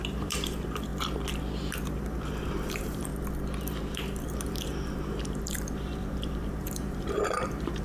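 Close-miked chewing and biting of a chocolate chip cookie dipped in iced milk, with many small wet mouth clicks over a low steady hum. Near the end comes a short burp.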